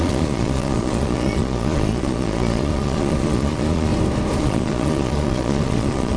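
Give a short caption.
Steady drone of a SeaBus passenger ferry's engines heard aboard while under way, a deep rumble with a constant layered hum above it.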